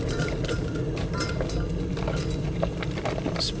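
A silicone spatula scrapes diced vegetables out of a glass container, and they drop into a stainless steel pot with oil in it, making many small clicks and scrapes.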